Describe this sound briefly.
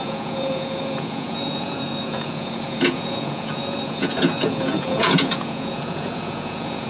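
JCB 3DX backhoe loader's diesel engine running steadily, with a hydraulic whine that wavers in pitch as the backhoe arm is worked.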